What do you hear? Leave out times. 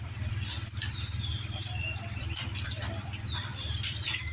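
Cats and kittens eating dry kibble: scattered crisp crunches and clicks of the pellets, with short bird chirps and a steady high-pitched hum in the background.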